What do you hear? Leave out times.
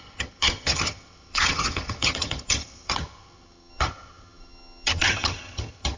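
Small card pieces of a 3D stadium puzzle being handled and pressed into their slots by hand: short clusters of clicks and scratchy rubbing, with silent gaps between them.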